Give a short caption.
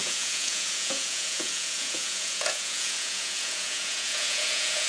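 Marinated chicken legs sizzling steadily on the hot ridged plates of a George Foreman contact grill as they are laid down, with a few sharp clicks of metal tongs.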